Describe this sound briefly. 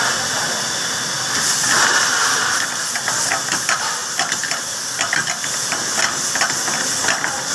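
Dal mash frying in hot oil in a pan over a high gas flame, with a steady sizzling hiss.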